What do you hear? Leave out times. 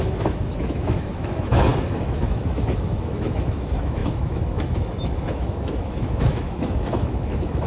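Freight train of tank cars rolling past: a steady rumble of wheels on rail with a running clickety-clack.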